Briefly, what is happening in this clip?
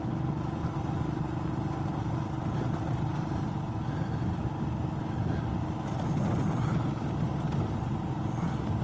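Royal Enfield Himalayan's 411 cc single-cylinder engine running steadily at road speed, pulling a sidecar on a gravel road.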